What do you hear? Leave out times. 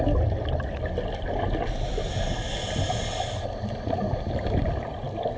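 Scuba regulator breathing underwater: a hiss on each inhale and a burst of bubbling exhaust on each exhale, about three breaths in a slow, even cycle.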